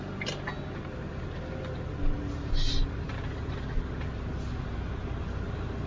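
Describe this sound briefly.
Camper van's diesel engine running as the van rolls slowly, heard from inside the cab.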